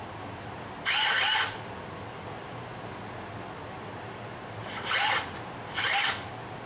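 Small electric motor in the HG P-802 HEMTT RC truck whirring in three short bursts of about half a second each, with a rise and fall in pitch, as the steering wheel on the transmitter is turned.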